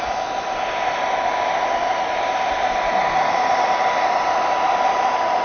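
Handheld hair dryer running steadily on blow: a constant rush of air with a steady whine.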